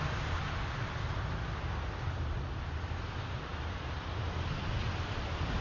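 City traffic on a wet, slushy, snowy street: tyres hissing through slush and water over a low traffic rumble. The hiss fades to a lull in the middle and swells again near the end as more traffic comes closer.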